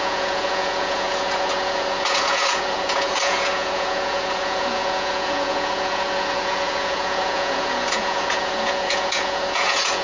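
Slide projector running with a steady fan hum, its slide-changing mechanism clicking and clacking in two bursts, about two seconds in and again about nine seconds in.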